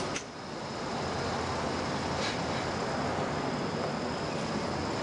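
Steady road noise of a moving car, a continuous rumble and hiss of tyres and wind, with a brief dip in loudness about half a second in.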